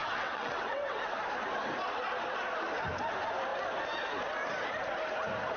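Studio audience laughing, a steady, sustained wave of many voices.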